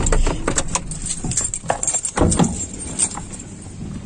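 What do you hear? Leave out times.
Handling noise of a person climbing out of a car: a run of small clicks, rattles and rustles.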